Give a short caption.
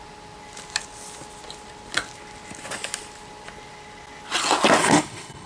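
Hands unpacking a small metal candy tin from its clear plastic packaging: a few light clicks.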